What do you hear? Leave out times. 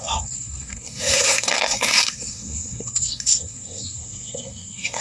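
Dry leaf litter and twigs rustling and snapping as a hand rummages through them.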